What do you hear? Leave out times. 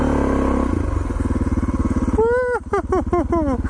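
Suzuki DR650's single-cylinder four-stroke engine working under load up a steep dirt hill climb, its pitch rising and falling with the throttle.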